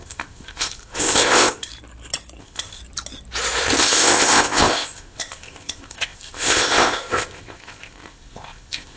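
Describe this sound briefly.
Noodles being slurped in three noisy bursts.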